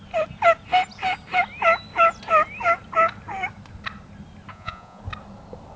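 A wild turkey yelping: a run of about eleven evenly spaced yelps, about three a second, lasting some three seconds.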